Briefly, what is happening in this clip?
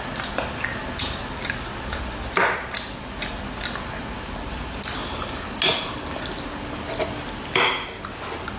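A child eating: chewing and lip-smacking, with irregular sharp clicks and taps.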